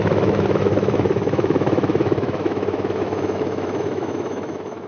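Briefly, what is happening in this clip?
Helicopter in flight: a fast rotor beat over a steady low engine hum.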